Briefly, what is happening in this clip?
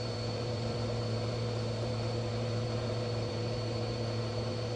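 Vacuum cleaner running at a steady pitch, a whine over rushing air.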